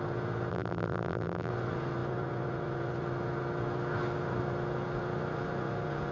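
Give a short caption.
A Benelli Leoncino 250's single-cylinder engine running steadily at road speed under road and wind noise.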